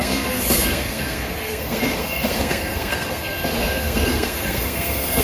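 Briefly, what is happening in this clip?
Autorack freight cars rolling past: a steady rumble of steel wheels on rail, with the clickety-clack of wheels knocking over rail joints.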